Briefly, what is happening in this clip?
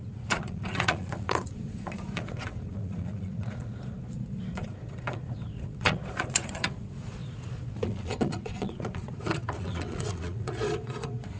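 Irregular clicks and knocks of plastic and metal as desktop computer parts are handled: drive cables unplugged and blue plastic drive caddies and brackets pulled out of the steel case. A steady low hum runs underneath.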